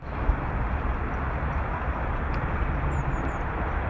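Outdoor background noise: a steady low rumble with hiss, fading in just after the start. A few faint high chirps come near the end.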